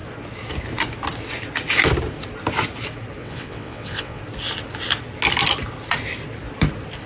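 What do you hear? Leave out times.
Paper crafting at a cutting mat: paper and cheesecloth rustling and small tools being picked up and set down, giving soft scattered clicks and taps.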